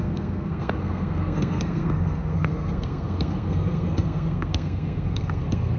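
Steady low background rumble, with faint scattered clicks.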